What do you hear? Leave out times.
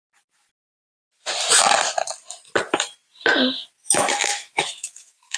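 Metal measuring cup scooping and scraping through granulated sugar in a plastic canister: a string of short scrapes and clinks with brief pauses between them.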